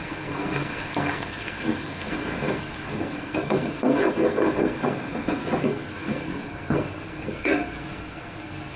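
Wooden spatula stirring and scraping fried onions, ginger-garlic paste and fresh herbs around a metal pot, over a light sizzle of frying oil. Two sharp knocks against the pot, one about four seconds in and one near the end.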